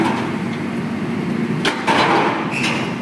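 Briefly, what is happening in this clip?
Wheeled demolition excavator's diesel engine and hydraulics running steadily while its MBI SH180R scrap shear cuts steel, with repeated sharp metallic bangs and clanks at irregular intervals as pieces are sheared off and drop into the skip.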